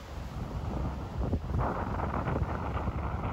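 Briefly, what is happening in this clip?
Wind buffeting the microphone over surf breaking and washing onto a rocky shore.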